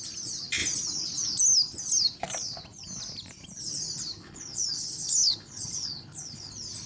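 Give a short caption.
Dense, unbroken chirping of many white-eyes (pleci), a flock chorus of short, high, falling chirps overlapping one another.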